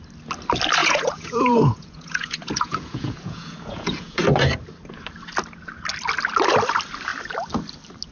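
Small splashes and water dripping and lapping beside a kayak as a largemouth bass is held in the water and released, with scattered light knocks at irregular moments.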